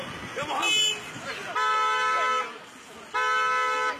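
Vehicle horn sounding: a short, higher toot about a second in, then two long, steady blasts of nearly a second each, with voices in between.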